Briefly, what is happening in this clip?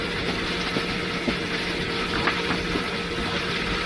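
Steady cabin noise of an airliner taxiing: an even hiss with a faint steady whine and a low hum, and a few light knocks.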